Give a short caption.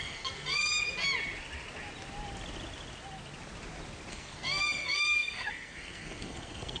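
A flock of pigeons and doves, with birds giving series of short, arching, nasal calls in several bursts.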